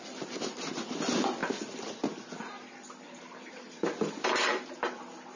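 Plastic wrapping crinkling and rustling as a circular saw is handled and lifted out of its cardboard box, with a few sharp knocks and clatters; the loudest rustle comes a little over three and a half seconds in.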